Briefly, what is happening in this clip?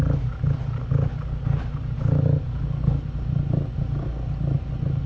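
Cat purring close to the microphone.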